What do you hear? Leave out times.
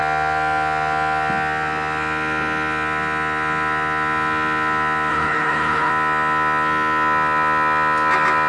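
Battery electric toothbrush's vibration motor buzzing steadily inside an aluminium foil takeaway tray, the vibration that drives the little boat across the water.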